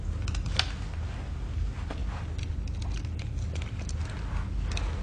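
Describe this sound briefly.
Tense quiet room ambience: a steady low hum with scattered small clicks and rustles.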